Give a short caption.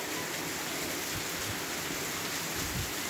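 Heavy rain falling steadily, splashing off a clay-tile roof, with a few soft low knocks.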